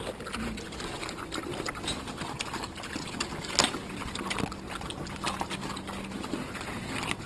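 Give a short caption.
Mangalica pigs eating watermelon pieces off the ground: wet chewing and smacking, with irregular crunches and snuffles.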